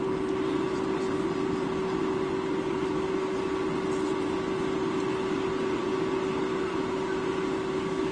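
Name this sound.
ambience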